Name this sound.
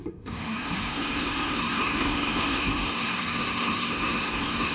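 blender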